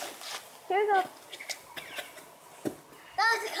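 A girl's voice saying "here we go", then a quiet pause broken by one short, soft thump about three seconds in, before she starts speaking again.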